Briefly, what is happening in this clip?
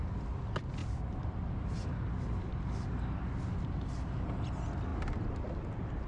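Steady wind buffeting the microphone, a loud low rumble, with a few faint high ticks scattered through it.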